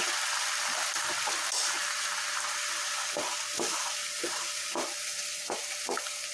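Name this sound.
stirring spoon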